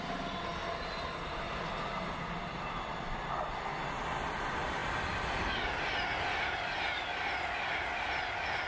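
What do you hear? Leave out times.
The last container wagons of a freight train rolling past and fading.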